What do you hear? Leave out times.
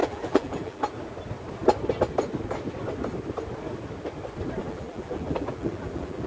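Passenger coach running along the track: a steady rumble of wheels on rails with irregular clicks and knocks.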